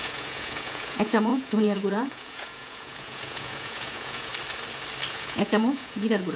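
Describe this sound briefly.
Masala gravy frying in oil in a cooking pot, a steady sizzling hiss of hard bubbling.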